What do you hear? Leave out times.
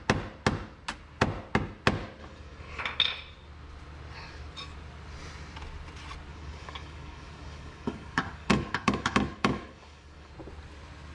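A Dremel-type rotary tool with a diamond-tipped bit grinding the car's underbody metal.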